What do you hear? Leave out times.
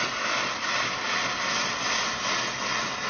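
Jeweller's gas torch burning with a steady hissing flame, played on a silver filigree piece to heat it.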